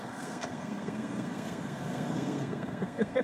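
Steady road traffic noise, with a car passing about one and a half to two and a half seconds in. Near the end someone starts laughing in quick repeated bursts.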